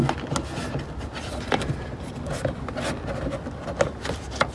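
Hands handling the rubber trunk-opening weatherstrip beside a Honda Civic's taillight: faint rubbing and scattered small clicks as the seal is pressed and tucked into place, with a few sharper clicks near the end.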